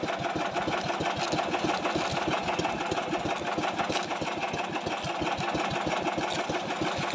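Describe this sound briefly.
Small boat engine running steadily at an even, fast beat.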